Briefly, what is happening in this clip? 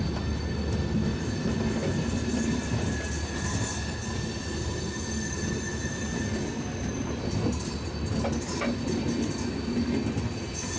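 Coaches of an Indian Railways express train rolling past close by: a steady rumble of steel wheels on the rails, with thin, high wheel squeals that come and go and an occasional sharp click.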